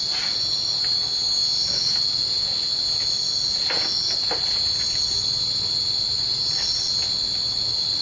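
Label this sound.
crickets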